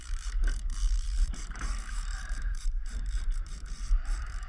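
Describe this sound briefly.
Fishing reel being cranked steadily, its gears whirring and clicking as line is wound in on a hooked fish.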